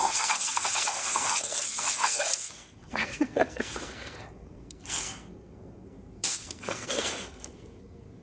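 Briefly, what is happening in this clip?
Compressed air hissing from an air-compressor blow gun: a few short blasts.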